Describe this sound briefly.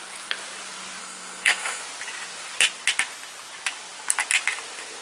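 Irregular small sharp clicks and ticks of fingers and fingernails working at the clear plastic bezel and capsule housing of a Silva baseplate compass while feeling for the thin wire that holds the housing together.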